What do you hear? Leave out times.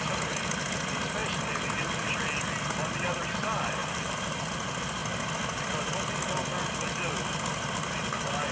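Steady engine drone under indistinct background voices, with a few short sharp ticks.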